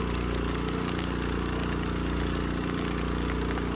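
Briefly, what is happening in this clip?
Small boat engine running steadily at constant speed: an even, unbroken drone.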